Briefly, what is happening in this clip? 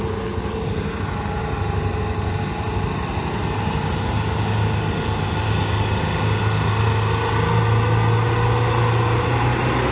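Truck engines running under load up a steep climb.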